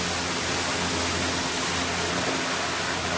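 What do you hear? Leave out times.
Hovercraft running across water: a steady low engine and fan drone under a dense hiss of air and spray.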